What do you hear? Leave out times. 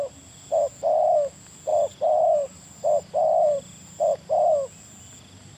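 Spotted doves cooing.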